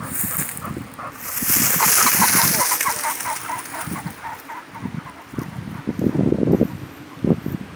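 A pheasant flushing from cover: a rush of wingbeats and a fast run of repeated cackling calls lasting about two seconds, followed later by low rumbling and bumps of rustling and handling noise.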